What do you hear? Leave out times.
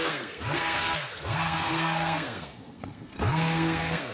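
Petrol long-reach hedge trimmer running, its small engine throttled up to high revs and back down again and again as it cuts a beech hedge.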